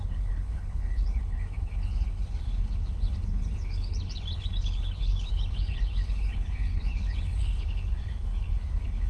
near airport Köln Bonn, Nordschneise, runway - aircraft descending
northern runway, at the edge of Köln-Bonn airport, which is embedded into a beautiful heathland and forest area, with rich biodiverity. The area is in parts a result of the degradation by military training after WW2.
Military exercises with tanks and other vehicles led on the one hand to the fact that the expansion of the forest and bush area was counteracted, a quite useful measure in the nature conservation sense. On the other hand, the loss of valuable biotopes was often associated with this. The practice operation caused ecological damage and resulted in drainage and filling of wetlands. Large areas were used for the barracks. But the military restricted area also meant that nature could develop undisturbed in large parts of the heath. It was also not possible to build residential or commercial buildings on the heath areas.
(Sony PCM D50, DPA4060)
1 May 2019, 11:40